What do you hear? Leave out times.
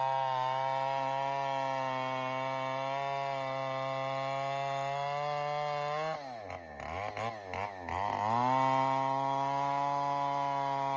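Two-stroke chainsaw running at high speed, cutting trembesi (rain tree) wood with a steady high engine note.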